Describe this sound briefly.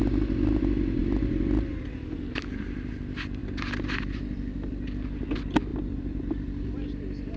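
Motorcycle riding in traffic: loud wind rush on the camera's microphone over a steady engine note, which drops in pitch as the bike slows.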